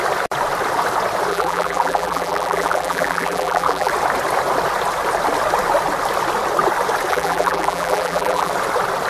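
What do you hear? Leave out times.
River water rushing steadily, an even, unbroken wash of flowing-water noise.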